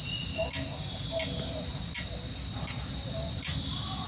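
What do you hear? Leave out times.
Insects buzzing steadily in a high band.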